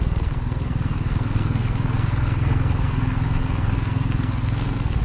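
Honda Pop 110i's small single-cylinder four-stroke engine running steadily under way.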